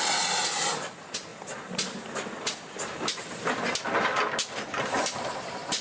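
GWR 5700-class pannier tank locomotive passing close by at low speed. A steady hiss of steam gives way, a little over half a second in, to a run of irregular sharp clanks and knocks from its wheels and motion as it goes by. The steam hiss returns near the end.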